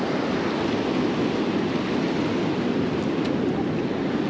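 Ocean surf breaking and washing up the shore: a steady rushing hiss.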